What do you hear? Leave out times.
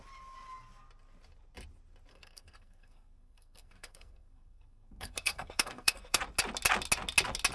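Dense clicking and rattling as a dark cover is worked off a van's side window.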